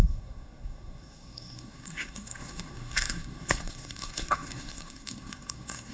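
Plastic parcel wrapping crinkling and tearing as fingers pick at it, heard as scattered faint crackles and clicks. There is a low thump just after the start.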